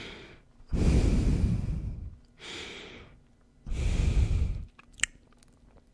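Breathing through the nose right up against a microphone. Two loud, rumbling gusts of breath about a second long alternate with softer, hissier breaths. A few small sharp clicks come near the end.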